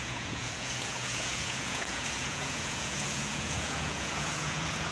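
Street traffic on a wet, slushy road: a steady hiss of tyres on wet asphalt over the low running of car engines, with one brief click about two seconds in.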